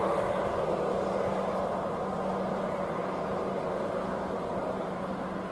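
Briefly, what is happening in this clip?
V36 vintage diesel-hydraulic shunting locomotive running and passing with a train of old passenger coaches, its steady engine drone together with the rolling of the wheels.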